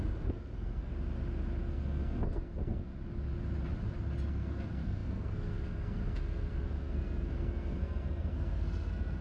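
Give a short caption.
Diesel engines of asphalt compaction rollers running steadily.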